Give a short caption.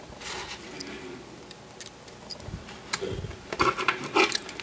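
Small metal parts and a screwdriver being handled on a workbench.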